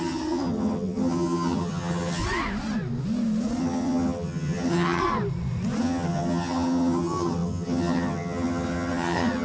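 Racing quadcopter's four DYS 2205 2300kv brushless motors spinning 5-inch three-blade props, a buzzing whine whose pitch rises and falls about once a second as the throttle is worked.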